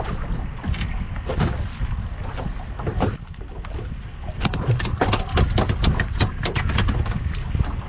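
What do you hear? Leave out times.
Wind buffeting the microphone in a steady low rumble. Over it come scattered sharp clicks and knocks.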